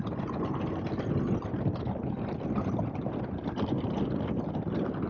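2021 Indian Scout Bobber Sixty's V-twin engine pulling steadily as the bike accelerates up through the gears toward fifth, heard through a helmet-intercom microphone.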